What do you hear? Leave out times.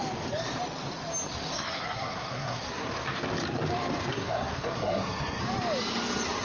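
Automated side-loader garbage truck running steadily as it pulls forward and its hydraulic arm works the carts.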